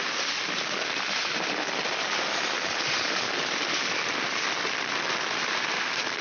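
Heavy rain pouring steadily onto a flooded street, an even, dense hiss of falling drops.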